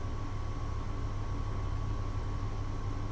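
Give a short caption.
Steady mechanical hum with a constant high whine over it, unchanging throughout.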